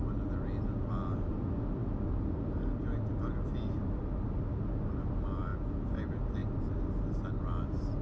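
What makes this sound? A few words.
car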